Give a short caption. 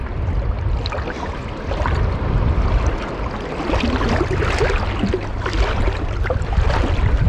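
Sea water lapping and splashing close by in quick irregular bursts, over a low rumble of wind on the microphone.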